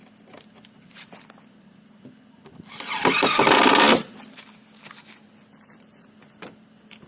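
Cordless drill driving a screw through a 2x4 into old barn-wood boards, one burst of about a second and a half roughly two and a half seconds in. A few light knocks and taps of wood being handled come before and after it.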